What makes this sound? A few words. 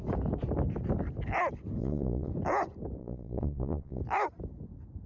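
dog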